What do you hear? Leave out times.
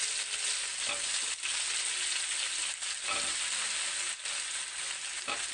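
Sliced green eggplant frying in hot oil in a metal wok with a steady sizzle, louder from the moment the slices go in. A metal spatula scrapes and knocks against the wok now and then as it is stirred.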